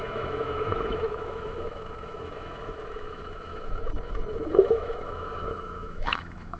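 Fishing boat's engine running with a steady drone over rumbling water and motion noise; the drone cuts off suddenly about six seconds in, with a short sharp knock.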